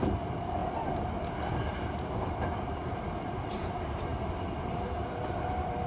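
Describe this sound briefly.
Hankyu 8000 series electric train with a Toshiba GTO inverter running along the line, heard from inside the car: a steady rumble of wheels on rail, with a few sharp clicks over rail joints and a steady motor tone.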